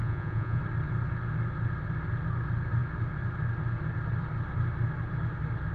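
Iveco GCBA 10/32 fire engine's diesel engine running steadily, driving its fire pump to supply a hose. The pump and engine drone is even throughout, with a steady hiss over it.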